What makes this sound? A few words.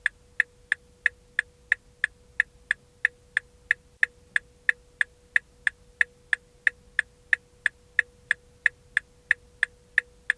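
clock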